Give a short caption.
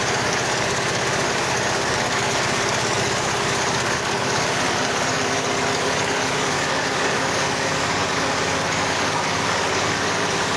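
A truck's engine running steadily as the truck drives along, heard from the cab's open window with road noise over a constant low hum.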